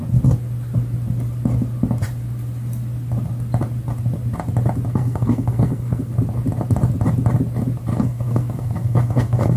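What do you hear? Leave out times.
Close hand work on a small speaker: irregular light scratching, tapping and clicking, over a steady low hum.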